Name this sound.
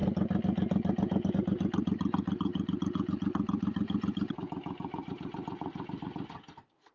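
motorcycle engine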